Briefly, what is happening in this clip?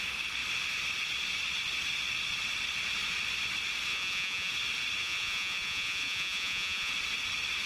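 Steady, unbroken rush of airflow and engine noise from a light aircraft in cruise flight, picked up by a camera mounted on the wing, with a strong high hiss.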